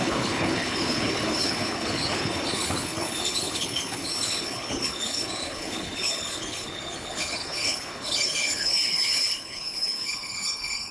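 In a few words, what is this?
electric train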